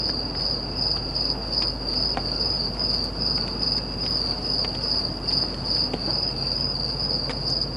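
Crickets chirping in a steady, pulsing high trill, with a few faint clicks scattered through it.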